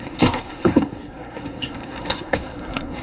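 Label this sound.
knocking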